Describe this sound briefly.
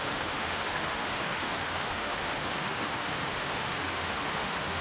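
Steady, even rushing noise of running water.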